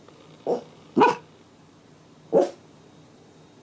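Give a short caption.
Bichon Frise barking.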